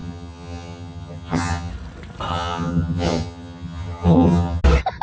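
A man sneezing several times in quick succession, the last sneeze voiced. A faint steady sizzle of samosas deep-frying in oil lies underneath.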